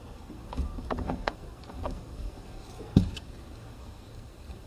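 Handling noise on a fishing boat's deck: a cluster of small clicks and knocks, then one heavy thump about three seconds in, over a steady low rumble of water and wind against the boat.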